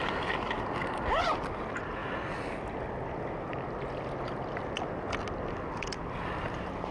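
Shallow water lapping steadily, with scattered small clicks and splashes as a caught smallmouth bass is handled on a lip-grip. A brief squeak rises and falls about one and a half seconds in.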